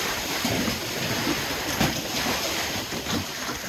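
Sea rushing and splashing past a sailing catamaran's hull as it runs downwind, with wind buffeting the microphone and a louder gust or splash about two seconds in.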